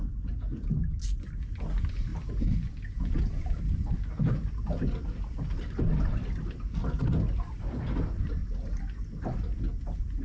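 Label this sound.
water on hull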